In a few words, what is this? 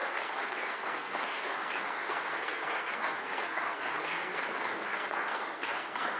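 audience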